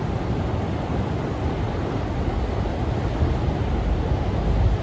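Ocean surf breaking and washing onto a sandy beach, a steady wash of noise; a low wind rumble on the microphone starts to build near the end.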